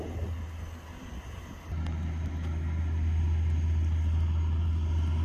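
A towboat's diesel engines drone low and steady as it pushes a loaded barge past, getting louder about two seconds in.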